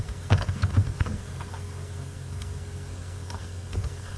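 Clicks of a computer keyboard and mouse: a quick run of key clicks in the first second and a half, then a few single clicks spaced apart, over a steady low hum.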